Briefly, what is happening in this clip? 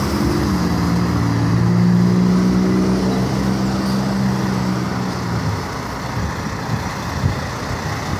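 Road traffic passing close by.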